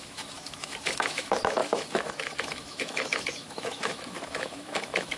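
Mesh shrimp trap shaken and emptied over a bucket of water: a quick run of sharp clicks and patters as small freshwater shrimp and water drops fall in, thickest in the first couple of seconds, then thinning out.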